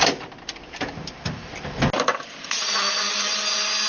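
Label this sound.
air ratchet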